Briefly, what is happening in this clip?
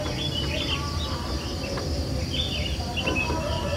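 Morning chorus of small birds chirping and calling, with many short notes that sweep downward, over a steady, pulsing, high-pitched insect trill.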